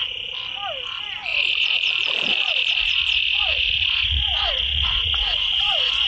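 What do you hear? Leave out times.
Chorus of frogs calling from a rain-filled pond.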